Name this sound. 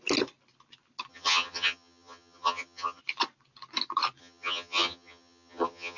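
chewing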